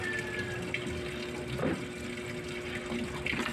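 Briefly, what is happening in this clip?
Water running into a Samsung automatic washing machine's tub as it fills.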